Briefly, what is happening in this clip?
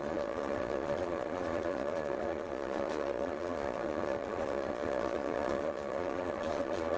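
Pilatus Railway electric rack railcar climbing, heard from inside its driver's cab: a steady whine with fainter higher overtones over a continuous rumble.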